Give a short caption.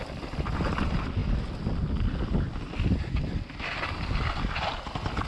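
Mountain bike riding fast down a dirt and gravel trail: wind buffets the microphone and the tyres roll and crunch over the ground, with many small knocks and rattles from the bike over rough terrain.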